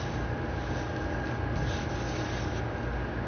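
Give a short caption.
Gloved hands mixing and kneading minced chicken with breadcrumbs in a stainless steel tray, with irregular scratchy strokes, over a steady mechanical hum carrying a faint high tone.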